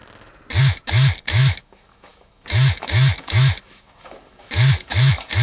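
Phone ringing: a loud ringtone of three short warbling tones, repeated about every two seconds.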